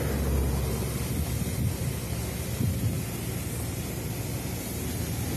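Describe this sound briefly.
Fire hose spraying water onto a burnt-out car to cool it after the fire was put out: a steady hiss of spray, with a low rumble underneath at times.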